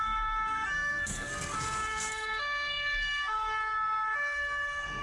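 Emergency sirens from an approaching fire engine: a two-tone siren stepping between a high and a low note about once a second, overlaid with a wailing siren that slowly rises and falls.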